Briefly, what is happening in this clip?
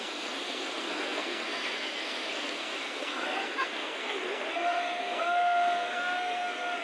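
Torrent of water rushing over a rocky mountain path, a steady noise throughout. Voices call over it.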